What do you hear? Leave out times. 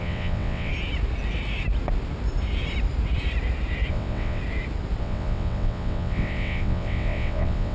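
A bird calls several times in three short bunches, faint against quiet outdoor background.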